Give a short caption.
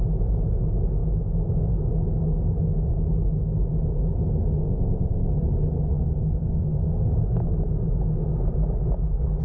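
Steady rush of wind on the microphone during a fast bicycle descent, with the tyres' rolling noise underneath.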